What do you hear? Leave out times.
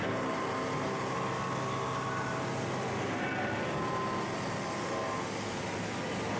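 Mori Seiki MH-50 horizontal machining center running.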